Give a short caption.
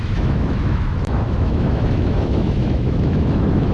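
Wind buffeting the microphone: a steady, loud rumbling noise heaviest in the low end, with no distinct events.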